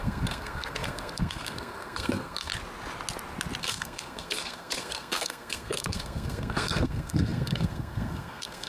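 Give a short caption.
Casio fx-7700GE graphing calculator being stomped on and knocked about on asphalt: repeated sharp plastic cracks and clatters, with duller thuds of shoe steps between them. The plastic case is holding and not breaking open.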